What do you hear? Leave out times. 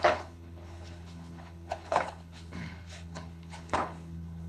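Gloved hands pressing and smoothing a glued fold of vinyl-coated mesh fabric on plywood, making several short scuffs and taps over a steady low hum.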